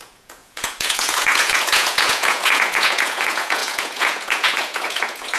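A small group of people applauding by hand, starting suddenly about half a second in and keeping up a dense patter of claps.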